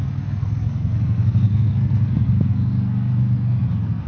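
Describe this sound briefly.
Norfolk Southern diesel locomotives passing slowly at close range, their engines making a steady low drone.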